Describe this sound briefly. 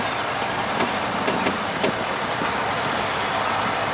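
Outdoor horse-show arena ambience.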